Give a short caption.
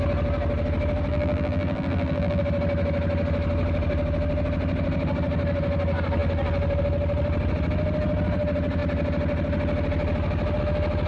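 Boat engine running steadily close by, a constant drone with a held tone that does not change in speed.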